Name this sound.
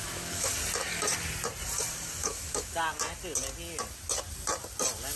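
wok stir-frying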